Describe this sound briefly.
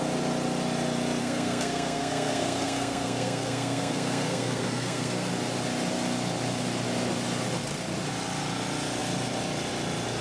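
Two-stage snow blower's engine running steadily under load while its auger and impeller throw snow out of the chute.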